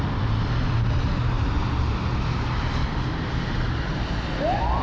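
Steady road and engine noise of a car driving in traffic, heard from a dashcam inside the cabin. Near the end a single whine rises steeply in pitch and then levels off.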